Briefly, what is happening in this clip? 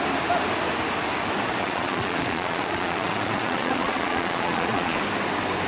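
Whitewater rapids rushing, a steady loud even roar of churning river water.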